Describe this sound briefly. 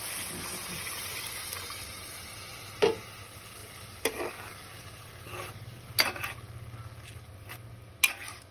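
Milk poured into a hot steel kadhai of ghee-fried grated carrot.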